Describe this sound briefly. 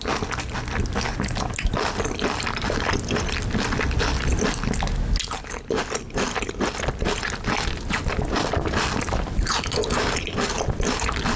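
Close-miked eating of jajangmyeon (black bean noodles): continuous wet chewing and biting.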